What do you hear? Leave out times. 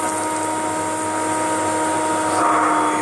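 Kirby G6 vacuum cleaner's motor running with a steady high whine as its hose and upholstery nozzle suck up dry rice from a carpet mat, with a few short crunchy, rattling swells as grains go up the hose.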